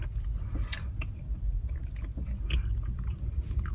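A person chewing a bite of pepperoni pizza, faintly, with scattered soft mouth clicks.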